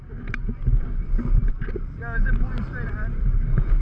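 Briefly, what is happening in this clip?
Side-by-side UTV engines running at idle, a steady rumble, with several sharp knocks from the camera mount being handled and repositioned.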